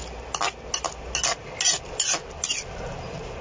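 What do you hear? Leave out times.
Metal ladle clinking and scraping against a metal wok as chunks of squash are stirred, many short sharp clinks at irregular intervals.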